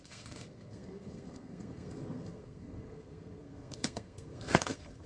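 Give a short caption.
A cardboard shipping box being torn open by hand, with tape and cardboard ripping, and bubble-wrap packing rustling and crinkling. There are many irregular sharp snaps and rips.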